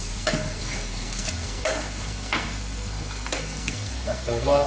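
Julienned carrot, celeriac and parsley root frying in fat in a stainless-steel braising pan, sizzling steadily while a metal spatula stirs them, with about four sharp knocks of the spatula against the steel pan.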